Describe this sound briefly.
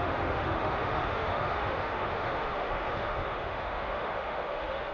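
Steam-hauled passenger train passing: LNER Peppercorn A1 Pacific 60163 Tornado and its rake of coaches running by on the rails.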